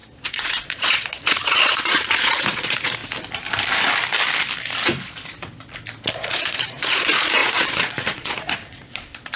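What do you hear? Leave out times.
Trading card packs being opened and handled: plastic wrappers crinkling and tearing in bursts, with brief pauses between them.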